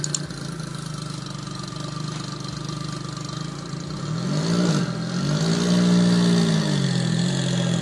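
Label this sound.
car engine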